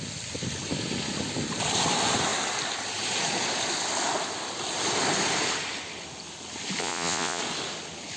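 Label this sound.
sea waves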